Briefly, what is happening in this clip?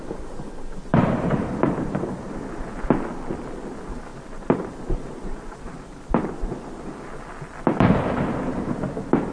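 Distant New Year's fireworks going off across a neighbourhood.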